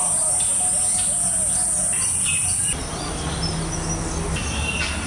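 An insect's steady, high-pitched buzz that cuts off about two and a half seconds in, with a few bird chirps over it.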